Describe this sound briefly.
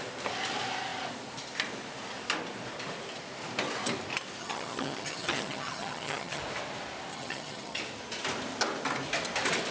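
Automatic plastic seal-tag (lock string) moulding machines running.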